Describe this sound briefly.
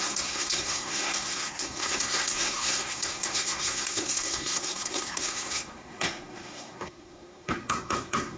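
Wire whisk stirring a thickening flour-and-milk soufflé base in a saucepan, its wires scraping and clicking rapidly against the pan.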